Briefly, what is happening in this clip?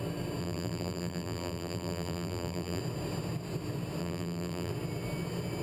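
SA 330 Puma helicopter's Turbomeca Turmo turboshaft engine spooling up during start, heard from inside the cockpit.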